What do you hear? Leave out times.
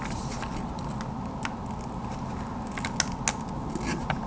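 Freezer paper being slowly peeled off a rock.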